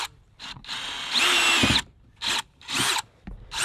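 Cordless drill motor whirring in several short trigger bursts, then running steadily near the end as the bit starts into a PVC pipe.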